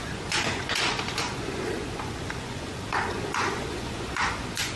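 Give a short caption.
Scattered light clicks and knocks from the hard plastic body of a Shark cordless stick vacuum being handled.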